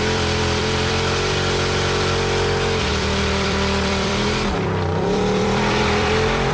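Turbocharged 6.0-litre LS V8 of a 2002 Chevy Tahoe held at high revs during a burnout, a loud steady drone. The revs dip briefly about four and a half seconds in and again near the end.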